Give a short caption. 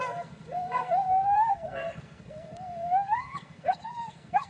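A dog whining and yelping.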